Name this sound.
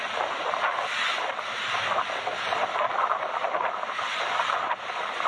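wind and rain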